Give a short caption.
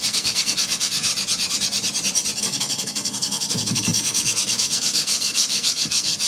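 Steel knife blade rubbed rapidly back and forth on a wet waterstone, a steady scraping as the edge bevel is reprofiled toward the tip.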